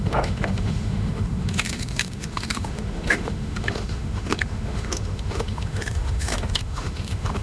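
Close-miked eating of spicy green papaya salad and blood cockles: crisp crunchy bites and chewing, with sharp clicks and crackles scattered throughout, the loudest about 1.5, 3.1 and 6.5 seconds in.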